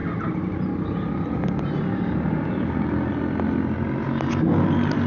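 A steady, low engine-like drone that slowly grows louder, with a couple of sharp clicks about four and a half seconds in.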